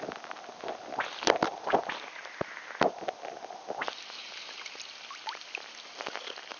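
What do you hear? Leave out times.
Rain pattering on a river's surface, many small sharp drop ticks over a steady hiss.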